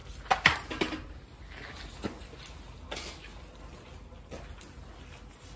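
A few sharp knocks and clinks, the loudest two close together about half a second in, then single ones spaced a second or so apart, over a faint steady outdoor background.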